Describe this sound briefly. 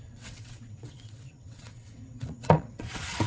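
A cardboard box of plastic food wrap being handled on a kitchen counter.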